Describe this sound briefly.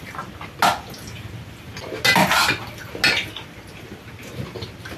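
Cutlery clinking and scraping on plates as people eat, in irregular sharp clicks with a few short scrapes.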